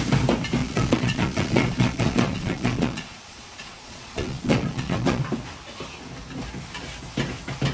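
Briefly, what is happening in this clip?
Fried rice with green peas being stir-fried in an iron wok: it sizzles while a metal ladle scrapes and clacks against the wok in quick, repeated strikes.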